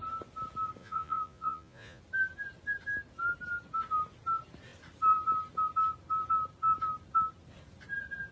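A person whistling a tune in quick, short, clear notes. The notes rise for a few steps, fall back and start the phrase over.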